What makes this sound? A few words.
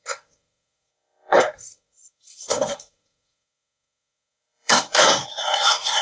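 spoon stirring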